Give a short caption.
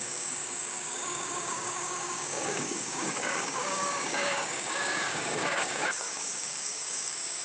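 Axial SCX6 1/6-scale RC rock crawler creeping over boulders: a faint steady electric motor whine with sharp knocks as the tyres and chassis hit rock.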